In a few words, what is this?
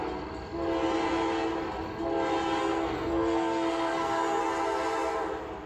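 train horn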